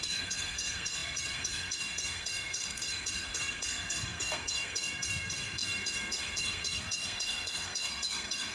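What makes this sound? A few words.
steam locomotive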